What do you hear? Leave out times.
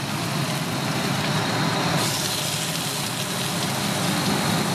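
Ham slices and shredded meat sizzling on a flat-top griddle, a steady frying hiss, with the clicks and scrapes of metal tongs on the steel plate.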